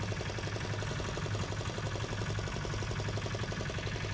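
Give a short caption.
Boat engine running steadily, a fast even pulsing with a constant low hum.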